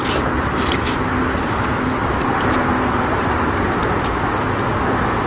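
Steady outdoor city background with a distant traffic hum, and a few faint clicks of a plastic fork against a foam takeout container about half a second in.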